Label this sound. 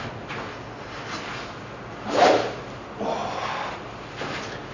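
golf club swing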